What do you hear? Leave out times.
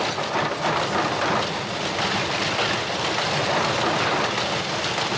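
Many textile looms running together in a weaving mill: a dense, steady mechanical din with a low hum underneath.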